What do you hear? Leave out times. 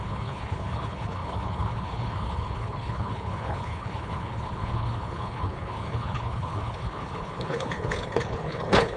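Solberga SE-1235 single-spindle drill press with its 3 HP three-phase motor running steadily: a hum with a high tone over it. Sharp knocks and clicks break in.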